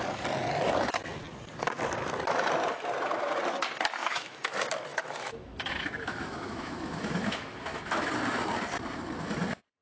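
Skateboard wheels rolling over paving stones, a rough rumble with rapid clicks as the wheels cross the joints. The sound changes about five seconds in to another board rolling, then cuts out near the end.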